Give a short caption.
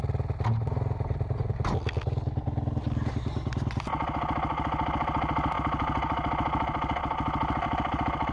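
Dirt bike engine heard from a camera mounted on the bike.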